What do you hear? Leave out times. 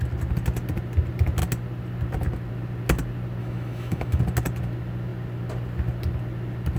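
Irregular light clicks and taps on a touchscreen during drawing, coming in small quick clusters with short gaps, over a steady low hum.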